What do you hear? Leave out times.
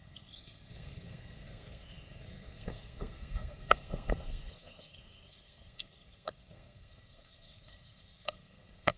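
Wooden rolling pin working wheat dough on a wooden board: soft rubbing and rolling with scattered light knocks and taps as the pin and dough are handled.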